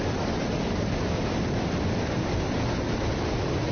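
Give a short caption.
Fast mountain river running over boulders in whitewater rapids.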